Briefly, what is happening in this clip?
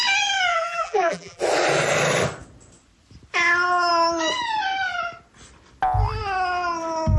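Two domestic cats meowing back and forth in turn, about fifteen meows with short gaps between them, many of them long calls falling in pitch.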